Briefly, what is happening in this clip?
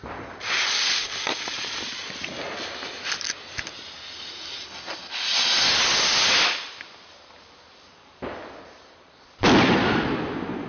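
Wolff 'Space Invasion' skyrocket (36.5 g powder, category 2): rushing hisses of the burning rocket.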